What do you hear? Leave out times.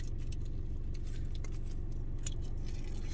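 Foil candy wrapper crinkling in scattered crackles as it is unwrapped, over the steady low drone of a car cabin.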